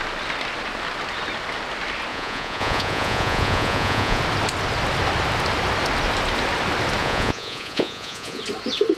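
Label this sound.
dove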